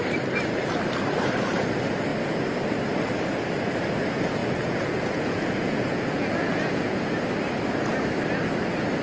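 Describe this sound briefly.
Steady outdoor rush of river water and wind.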